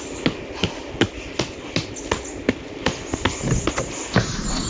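Footsteps of a person walking at a steady pace: sharp, evenly spaced steps, about three a second, becoming less regular near the end.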